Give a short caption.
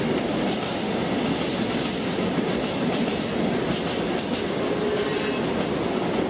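Freight train of open wagons rolling past at speed: a steady rumble of steel wheels on rail with clickety-clack.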